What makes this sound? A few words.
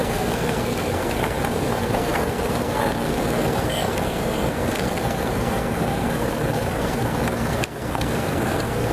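engine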